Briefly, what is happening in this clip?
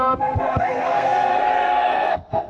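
A large crowd cheering and shouting, many voices calling out at once.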